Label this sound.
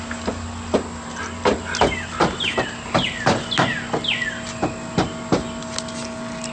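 knocks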